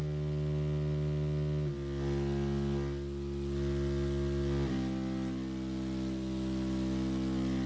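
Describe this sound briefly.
Rock Series 6.5-inch mini subwoofer in a cardboard box playing a stepped bass frequency sweep near its power limit.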